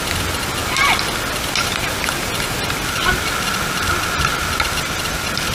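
Near-quiet outdoor ambience with a faint steady tone, broken by a few sharp slaps of a hand on a beach volleyball. The sharpest, near the end, is the server striking the ball.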